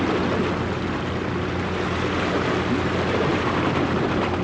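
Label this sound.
ship engine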